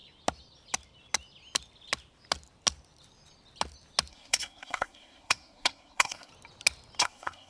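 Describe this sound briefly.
Wood being split by batoning a knife through it on a chopping block.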